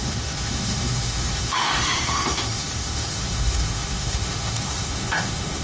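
Brisket and green beans sizzling steadily on a Blackstone steel flat-top griddle, with a brief louder burst about two seconds in. A few light clicks near the end come from a metal utensil as the beans are spread about.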